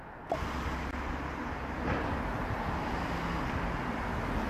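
Town street ambience with road traffic, a steady rumble and hiss that starts abruptly with a click about half a second in.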